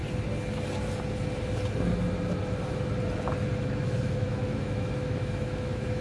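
Supermarket background noise: a steady low rumble under a constant mid-pitched hum, with no speech.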